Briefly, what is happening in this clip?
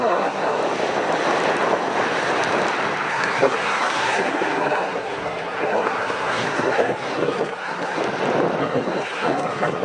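British Airways Boeing 787 jet engines during the landing roll on a flooded runway: a steady rushing roar mixed with water spray from the wheels, rising and falling slightly, with wind buffeting the microphone.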